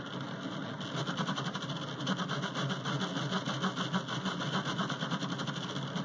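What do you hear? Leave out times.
RostockNano delta 3D printer printing at 300 mm/s, its stepper motors whirring and buzzing in fast, constantly changing bursts as the effector darts about, with the hotend cooling fan running underneath.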